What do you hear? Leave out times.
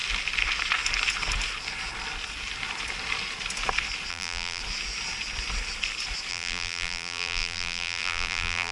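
Mountain bike riding over a loose-gravel dirt track: the tyres crunch on stones and the bike rattles with many small clicks, over a low rumble.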